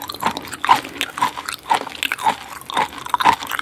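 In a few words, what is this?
chewing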